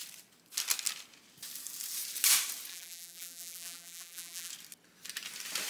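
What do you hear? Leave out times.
Paper and packaging being handled in a string of crinkles, rustles and small clicks.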